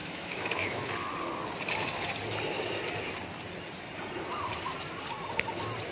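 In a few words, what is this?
bird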